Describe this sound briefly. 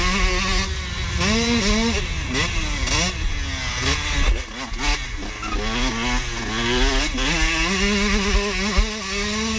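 KTM motocross bike's engine running hard around a dirt track, the throttle opened and shut over and over so that its pitch keeps rising and falling.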